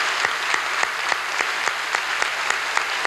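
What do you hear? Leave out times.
Audience of conference delegates applauding.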